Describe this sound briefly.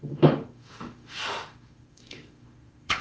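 Hands working a steel crank timing gear and a threaded installer tool on a Triumph TR6 crankshaft nose: an irregular run of short scrapes and clicks.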